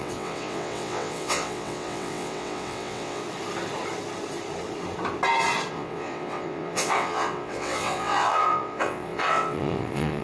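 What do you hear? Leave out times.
Steel kitchen utensils clinking and knocking: a ladle and a steel plate against a steel kadai on a gas stove. There are about ten scattered knocks over a steady background hum.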